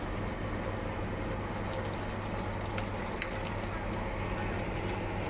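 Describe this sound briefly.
Electric meat grinder's motor running under load with a steady low hum as it minces lamb meat.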